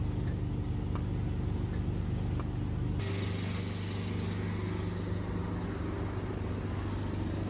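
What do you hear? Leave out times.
Motor-driven pump running steadily with a strong low hum while pumping ballast fluid into a tractor tire; the hum changes abruptly several times.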